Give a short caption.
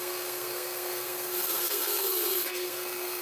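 Bench grinder running with a steady hum while a steel bar is pressed against its wire wheel in repeated bursts of scratchy brushing.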